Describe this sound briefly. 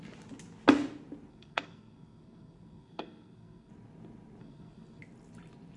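Handling of a portable USB blender's plastic cup and lid and a plastic water bottle while water is poured into the cup: scattered light clicks and knocks.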